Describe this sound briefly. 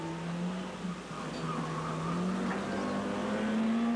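A Toyota Starlet hatchback's small four-cylinder engine is driven hard through a gymkhana cone course, its note climbing and dropping again and again as the throttle goes on and off.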